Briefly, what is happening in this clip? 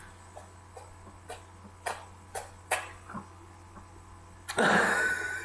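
A man laughing under his breath.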